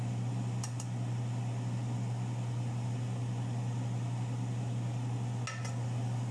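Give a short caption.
Steady low hum with a few scattered clinks of a slotted metal spoon against a metal pot as coloured rice is stirred.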